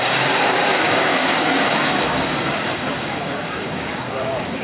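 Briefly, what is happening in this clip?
Hot rod semi truck's Caterpillar 3406 diesel engine under full throttle on a sled pull.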